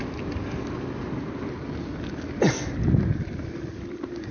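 Steady low rumble of riding a bicycle with wind on the microphone. A little over halfway through, a short, loud squeal drops sharply in pitch, followed by a brief low sound.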